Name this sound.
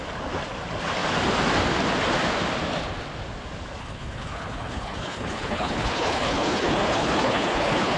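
ocean waves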